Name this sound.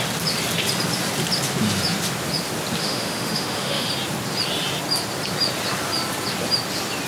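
bird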